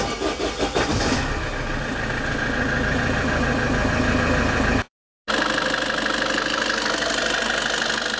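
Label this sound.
diesel engine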